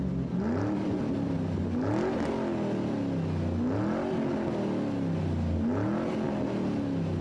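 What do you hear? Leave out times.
Car engine being revved in about five throttle blips, each rising quickly in pitch and sinking back towards idle.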